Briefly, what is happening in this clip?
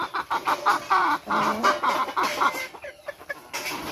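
Domestic hens clucking and calling.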